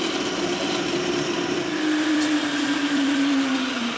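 Alton commercial blender in its sound enclosure, blending sugarcane juice and ice for a smoothie. The motor runs with a steady whine, and its pitch slowly falls over the last two seconds as it starts to slow down.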